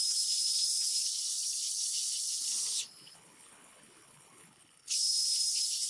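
Fast-forwarded sound of a lathe turning a caprolon bushing: a steady high hiss with a few faint thin high tones. It cuts out about two and a half seconds in and comes back about four and a half seconds in.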